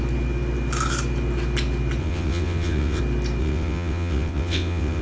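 Chewing of crisp Korean melon flesh: a few soft, moist crunches, the clearest about a second in.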